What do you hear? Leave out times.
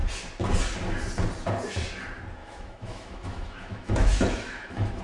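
Gloved punches and kicks thudding on boxing gloves and padded shin guards during light kickboxing sparring: a string of separate sharp impacts.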